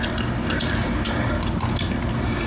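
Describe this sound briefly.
Gum being chewed close to the microphone: small, irregular wet clicks.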